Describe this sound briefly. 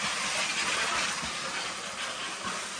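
A heavy, loaded plastic storage tote being dragged across a concrete floor. A short scrape, a brief pause.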